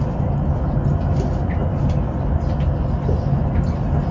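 Steady low motor hum with faint scattered ticks over it.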